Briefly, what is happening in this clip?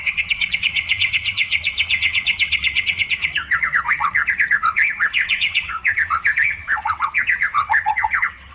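White-rumped shama (murai batu) singing: quick, varied whistled phrases broken by three long, very fast rattling trills, the 'tembakan' bursts.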